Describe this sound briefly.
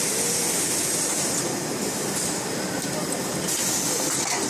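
Steady running noise of garment-finishing machinery, with voices chattering underneath and a few sharp clicks.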